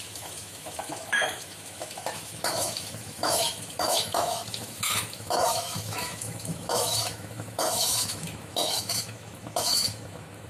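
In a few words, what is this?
ladle on pan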